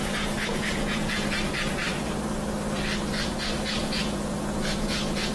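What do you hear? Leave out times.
Lemon rind being grated on a fine rasp zester.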